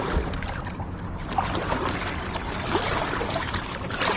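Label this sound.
water lapping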